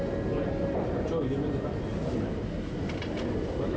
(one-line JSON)
{"title": "Stockholm Arlanda International Airport / Terminal 2 - 3 - 4 - 5, 190 60 Stockholm-Arlanda, Sweden - Waiting for departure", "date": "2018-12-16 07:38:00", "description": "Waiting for my flight. Luggage noises, airport announcement in Swedish and English, people talking.\nRecorded with Zoom H2n, 2 channel stereo mode", "latitude": "59.65", "longitude": "17.93", "altitude": "34", "timezone": "Europe/Stockholm"}